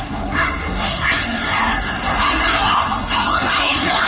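Children's voices and chatter, with high excited squeals that sweep up and down in pitch near the end.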